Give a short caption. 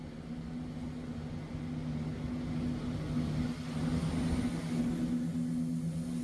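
Class 170 Turbostar diesel multiple unit running on its underfloor diesel engines, a steady low engine note that grows louder as the train comes along the platform.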